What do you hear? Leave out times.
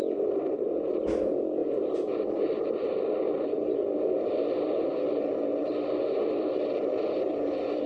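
80cc dirt bike engine running under throttle, heard from the rider's helmet camera.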